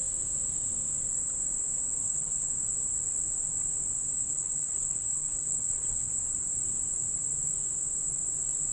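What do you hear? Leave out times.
Chorus of insects, typical of crickets: a continuous, unchanging high-pitched trill.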